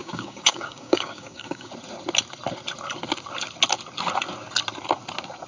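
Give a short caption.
Several people eating grilled pork belly: chewing and mouth sounds with irregular clicks and taps of utensils throughout.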